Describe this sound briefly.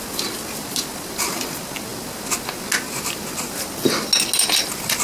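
Small clicks and taps of a plaster-cast skateboard wheel, its steel ball bearing and a metal skateboard truck being handled and fitted together by hand.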